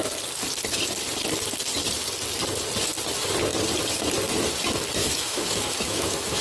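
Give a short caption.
Sliced shallots sizzling in a little oil in a metal wok, with a metal spatula scraping and clicking against the pan as they are stirred.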